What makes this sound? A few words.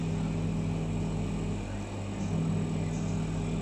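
water pump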